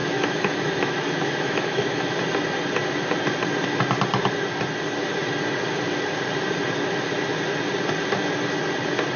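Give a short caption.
Steady fan-like hum of a kitchen appliance, with occasional scrapes and taps of a spatula stirring sauce in a nonstick pan.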